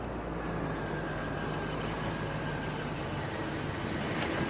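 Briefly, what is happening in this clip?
Engine of a 1950s sedan running as the car drives along the street, its low hum growing a little louder as it comes close and passes.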